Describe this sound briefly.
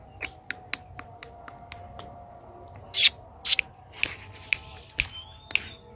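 Indian ringneck parrot calling.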